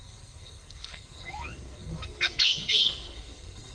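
Birds chirping, with a few short rising chirps and then a cluster of loud, high-pitched calls about two and a half to three seconds in.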